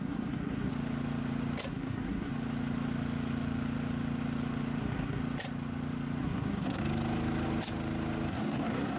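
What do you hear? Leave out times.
Tractor engine running steadily.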